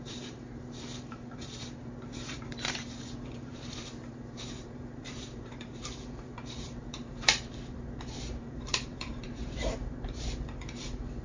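Handheld Tupperware spiralizer twisted by hand on a zucchini, its blade shaving the flesh in a run of short rasping scrapes, about two or three a second. A few sharper clicks come in between, the loudest about seven and a half seconds in.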